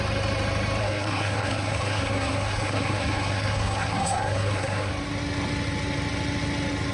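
Farmall Cub's four-cylinder engine idling steadily. About five seconds in its note shifts slightly.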